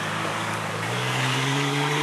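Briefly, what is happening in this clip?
Ferrari F12's V12 engine, in Onyx F2X conversion, running loud as the car drives up and past; the engine note holds fairly steady.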